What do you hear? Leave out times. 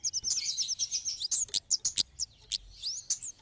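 Caged flowerpeckers (kemade) singing in fast, thin chirps and short trills.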